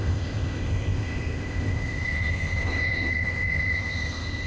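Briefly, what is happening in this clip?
Double-stack intermodal freight train rolling past, a steady rumble of wheels on rail.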